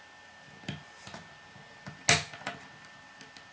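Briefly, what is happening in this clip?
Plastic K'nex pieces clicking as they are snapped together and handled on a wooden tabletop: irregular sharp clicks.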